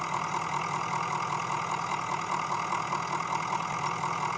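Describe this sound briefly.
Heavy vehicle engine running.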